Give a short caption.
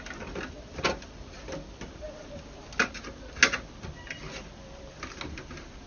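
Plastic casing of a Samsung ML-1660 laser printer being pried and unclipped by hand: scattered clicks and knocks.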